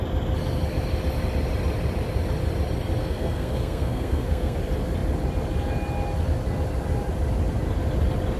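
Slow freight train of covered hopper cars rolling past, a steady low rumble with a faint constant whine, and a short higher squeal about five seconds in.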